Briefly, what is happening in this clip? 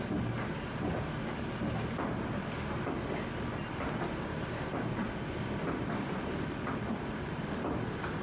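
Conveyor tunnel dryer of a garment-printing line running: a steady hum of motor and fans, with frequent irregular clicks and rattles from the moving mesh belt.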